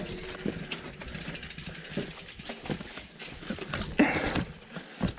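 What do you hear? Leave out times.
A Canyon Torque full-suspension mountain bike clattering and knocking over stone paving and steps, irregular clunks and rattles.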